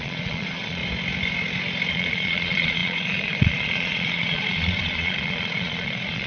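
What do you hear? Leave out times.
Chainsaw engine idling steadily, with gusts of wind buffeting the microphone as low rumbles.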